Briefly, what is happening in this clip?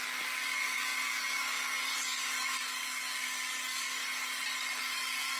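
Thickness planer running with a steady hum as a wooden board feeds through and is planed.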